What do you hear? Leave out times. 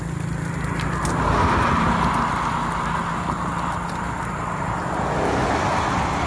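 A vehicle passing on the highway.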